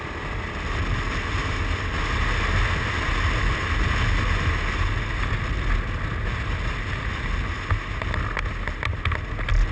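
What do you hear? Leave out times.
Suzuki Burgman 400 scooter under way.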